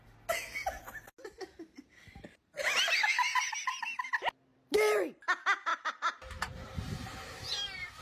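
A person laughing hard in quick repeated bursts for a couple of seconds. In the second half comes a low rumbling noise with two short high chirps.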